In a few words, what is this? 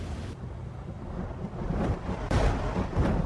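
thunder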